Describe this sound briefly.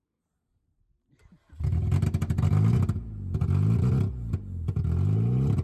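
Beat-up demolition-derby car's engine revved hard again and again, the pitch climbing and falling.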